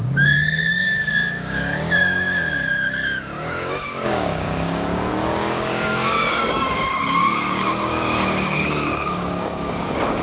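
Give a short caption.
Dodge Hellcat Redeye's supercharged V8 revving hard during donuts, with the tyres squealing as they spin and smoke.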